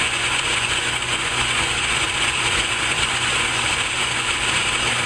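Atlas metal lathe running steadily on its lowest feed setting, lead screw turning through the quick-change gearbox, with a loud, even mechanical racket. The noise is what the owner shows as the lathe's problem: a feed gear in the drive has a tooth folded over and is cracked.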